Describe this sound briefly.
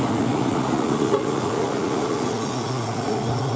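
Hino 500 dump trucks driving past with their diesel engines running.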